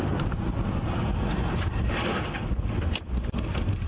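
Car driving on a wet highway, heard from inside: steady low road and engine rumble. There is a brief hiss about two seconds in and a few sharp clicks, the loudest just after three seconds.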